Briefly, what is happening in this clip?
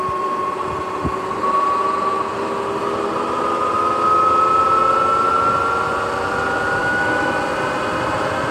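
Sur-Ron X electric dirt bike's motor and belt drive whining while riding, several tones rising and falling together with speed, over wind and tyre rumble.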